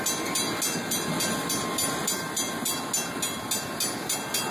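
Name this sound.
freight train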